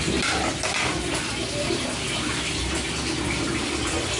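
A metal ladle clinks twice against the wok about a second in, then a steady wet sloshing as it works stuck pieces of ox feet apart in thick kare-kare sauce.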